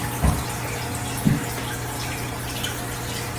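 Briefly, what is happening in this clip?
Aquarium water trickling and dripping over a steady low hum.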